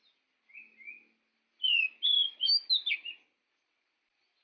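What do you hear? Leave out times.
Pied bushchat (decu) singing.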